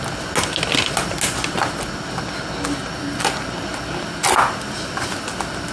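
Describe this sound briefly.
Clear plastic wrap being torn and peeled off a small plastic toy basket: scattered crinkles and clicks.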